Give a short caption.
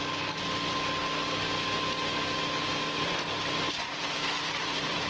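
Hydraulic excavator's diesel engine running steadily as its bucket tears into a timber-framed building, with constant cracking and clattering of breaking wood and falling debris.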